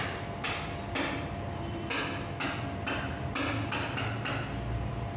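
Marker writing on a whiteboard: about a dozen short scratchy strokes and squeaks, one after another, as arrows and letters are drawn.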